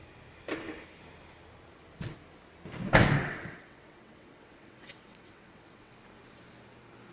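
A few scattered knocks and clunks in a quiet, empty room. The loudest comes about two and a half seconds in and fades over about half a second, and a short sharp click follows about two seconds later.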